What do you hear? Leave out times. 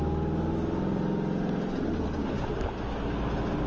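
Camper van engine and road noise heard from inside the cab while driving uphill.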